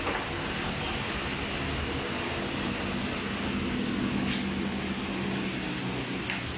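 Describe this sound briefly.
Steady drone of nearby vehicle engines and traffic, its low hum shifting slowly in pitch.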